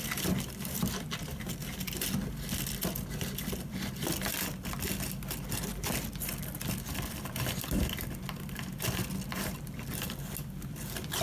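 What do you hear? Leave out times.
Irregular rustling and crinkling of handmade dolls being moved by hand, among them a robot puppet built of foil and tin cans, with scattered small clicks and one sharper knock late on, over a faint steady hum.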